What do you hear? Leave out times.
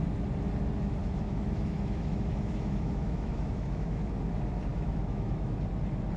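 Heavy diesel engines running steadily as a mobile truck crane hoists a shipping container off a truck trailer.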